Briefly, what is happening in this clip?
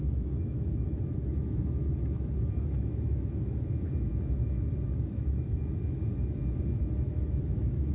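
Cabin noise of an Embraer 175 twin-jet on final approach: a steady rumble of airflow and engines with a faint steady whine above it.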